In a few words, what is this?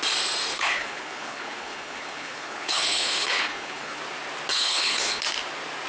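shotgun shell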